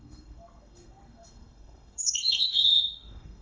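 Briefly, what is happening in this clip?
European goldfinch singing.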